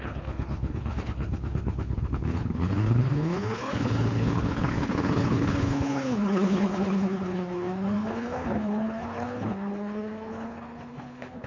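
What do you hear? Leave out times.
Rally cars at full power on a circuit, one after another, each engine revving up through the gears with quick upshifts and revs falling away into corners.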